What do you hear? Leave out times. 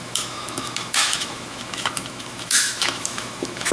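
Thick, heat-deformed plastic cup being cut and pried off a boiled egg with a small blade: scattered sharp clicks and snaps of the hard plastic.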